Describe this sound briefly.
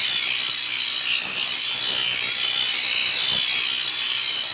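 Spear blade of truck leaf-spring steel ground on a bench grinder wheel: steady grinding over the motor's hum.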